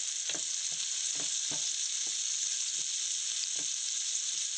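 Sliced onions, shallots, green chillies and garlic sizzling in hot oil in a nonstick frying pan, with a steady hiss. A wooden spatula stirs them, scraping and knocking against the pan repeatedly.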